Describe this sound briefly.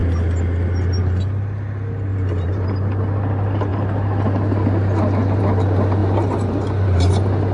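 Heavy diesel earthmoving machinery running steadily, a deep engine drone with scattered clicks and knocks on top.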